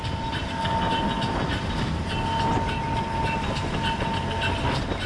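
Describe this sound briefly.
Open tour boat running at speed: a steady loud engine rumble mixed with water rushing past the hull, and a thin steady whine running through it.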